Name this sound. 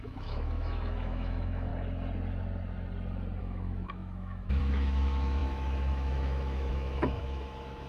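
outboard motor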